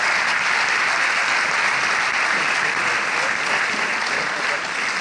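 Audience applauding: steady, dense clapping from a full hall that eases off slightly near the end.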